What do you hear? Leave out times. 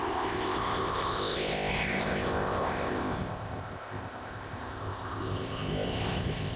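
Two motor vehicles passing on a road one after the other, each engine and its tyre noise swelling and fading.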